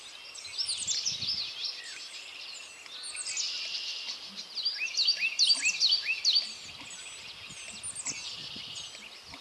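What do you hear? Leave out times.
Small birds singing in a marsh.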